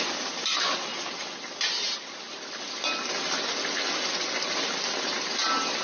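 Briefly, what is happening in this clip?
Chicken and radish in a thickening sauce sizzling in a wok while a spatula stirs it.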